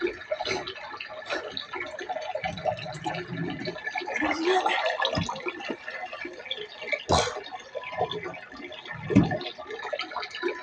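Handling noise from a phone held close and moved around: rustling against bedding and clothing, with scattered small clicks and one sharper click about seven seconds in.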